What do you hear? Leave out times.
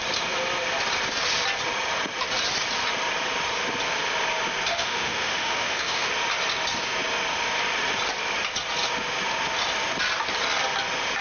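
HJM 6 MPP hydraulic paving-block press running: a steady mechanical hum from its electric motor and hydraulic pump, with several steady tones in it. Scattered clicks and knocks from the press and mould are heard over the hum.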